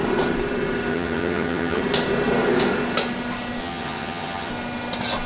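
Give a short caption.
Stir-frying crab in a carbon-steel wok on a commercial gas wok range: a steady drone from the range runs under repeated metal clanks and scrapes of utensils against the wok.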